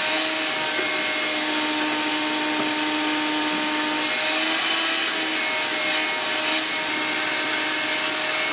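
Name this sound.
shop vacuum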